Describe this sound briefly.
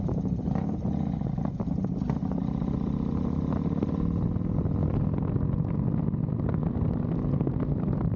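Touring motorcycle cruising: a steady low engine rumble mixed with wind buffeting on the microphone.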